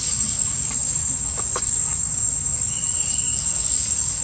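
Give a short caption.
Insects calling outdoors in one continuous, steady high-pitched drone, over a low rumble.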